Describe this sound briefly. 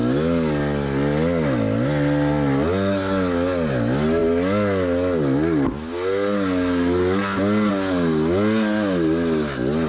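Husqvarna TE300 two-stroke dirt bike engine revving up and down over and over as the throttle is worked.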